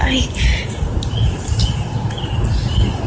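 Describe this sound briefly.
Soft whispering with a steady low rumble underneath. A hand scuffs lightly in loose soil, pushing dirt over a small buried toy.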